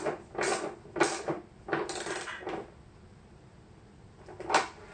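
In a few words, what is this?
ratchet wrench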